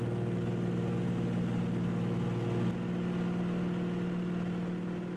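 Floatplane's piston engine running steadily. Its note changes about two and a half seconds in, then it fades away near the end as the plane flies off.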